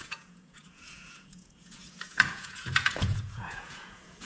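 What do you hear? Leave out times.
Small metal parts of a headlight housing clinking and clicking as they are handled and worked loose.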